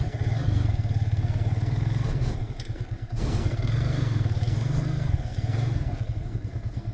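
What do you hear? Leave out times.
Motorcycle engine running steadily as the bike is ridden along a rough dirt track.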